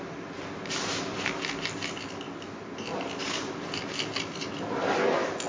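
Small plastic clicks and rubbing as fingers work a bracket loose from an opened DJI Mavic Pro remote controller's plastic housing, with clusters of clicks about a second in and again past the middle.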